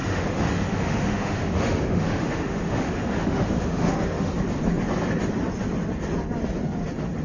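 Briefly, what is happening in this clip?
Metre-gauge passenger train running steadily along the track, a continuous low rumble and rattle with irregular wheel clacks now and then.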